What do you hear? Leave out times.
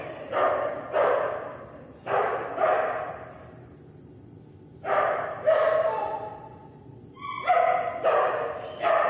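Smooth collie barking over and over in quick runs of barks.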